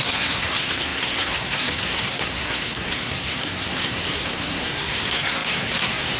Castiglione del Lago, Perugia, Italien - Via Belveduto, Castiglione del Lago, Perugia - Wind in the cornfield, some sounds from a building lot
Via Belveduto, Castiglione del Lago, Perugia - Wind in the cornfield, some sounds from a building lot.
[Hi-MD-recorder Sony MZ-NH900 with external microphone Beyerdynamic MCE 82]
Perugia, Italy, 23 September 2013